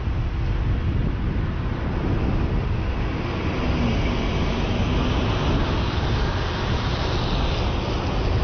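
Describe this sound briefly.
Car driving through city streets: a steady low rumble of road and wind noise.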